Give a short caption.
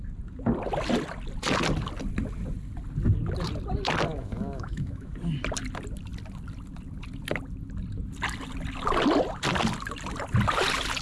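Knocks and thumps on the deck and hull of a small fishing boat over a steady low hum.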